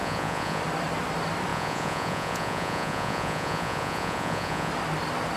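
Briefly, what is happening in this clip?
Outdoor insect chorus.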